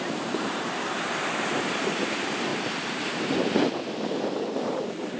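Atlantic surf breaking and washing up onto the beach: a steady rushing wash of waves, swelling a little about three and a half seconds in.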